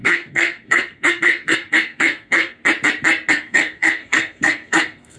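Acrylic Big Bore mallard duck call blown in a fast, steady run of about twenty short quacks, roughly four a second, that stops half a second before the end. It is a comeback call, meant to turn mallards that are flying away back toward the caller.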